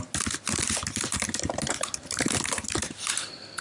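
Typing on a computer keyboard: a quick, steady run of keystrokes entering a short sentence, thinning out to a few last taps near the end.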